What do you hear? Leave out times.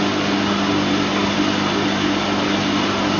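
Bosch Maxx 5 front-loading washing machine running, its drum turning the wet laundry with a steady motor hum and the swish of the load.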